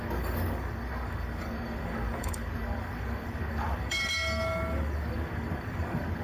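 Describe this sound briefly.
Busy street background.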